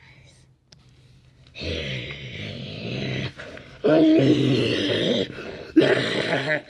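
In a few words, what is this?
human voice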